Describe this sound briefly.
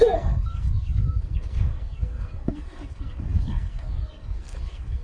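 Chickens clucking.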